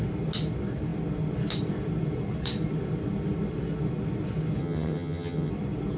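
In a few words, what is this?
flintknapping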